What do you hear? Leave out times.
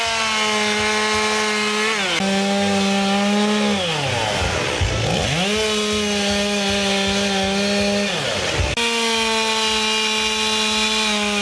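Petrol two-stroke chainsaw carving into a wooden log, running at high revs with a steady buzzing pitch. Several times the pitch drops sharply and climbs back as the throttle is let off and opened again.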